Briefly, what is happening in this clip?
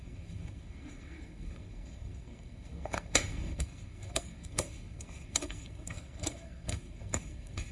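Scattered light clicks and small knocks of hands handling a dirt bike's fuel petcock and fuel line at the carburetor.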